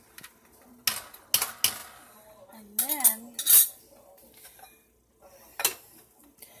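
Metal ladle clinking and scraping against a stainless steel pot as the beans are stirred: a run of sharp clinks, loudest around two and a half to three and a half seconds in, with a last one near six seconds.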